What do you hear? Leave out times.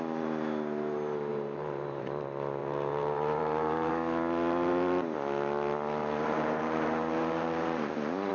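A go-kart engine heard onboard at racing speed. Its pitch climbs steadily on the straights and drops sharply into the corners several times.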